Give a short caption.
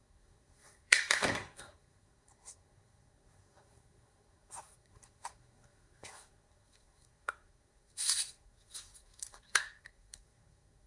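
Small plastic toy containers being handled: cases clicking and snapping open, and glitter, sprinkles and beads shaken out and rattling, in separate short clicks and rustles with quiet gaps between them.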